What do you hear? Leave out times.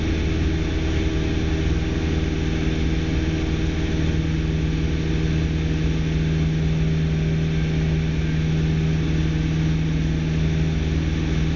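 Single-engine light aircraft's engine and propeller running steadily at cruise, a constant drone heard from inside the cockpit.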